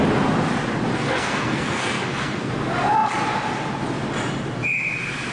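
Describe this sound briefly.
Ice hockey rink noise: dull thuds of puck and sticks against the boards and ice over a steady arena hubbub.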